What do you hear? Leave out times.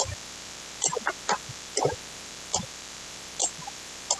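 Computer mouse buttons clicking, about a dozen sharp clicks at irregular intervals, several in quick press-and-release pairs, against near silence.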